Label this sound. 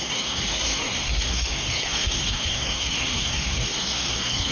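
sizzling steak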